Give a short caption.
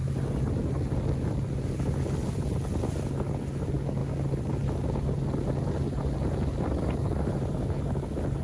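Motorboat running steadily at speed: an even engine drone under wind buffeting the microphone and water rushing past the hull.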